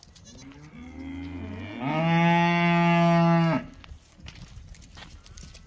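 A farm animal's single long call: it rises from a lower start, then is held loud and steady for about a second and a half before stopping abruptly.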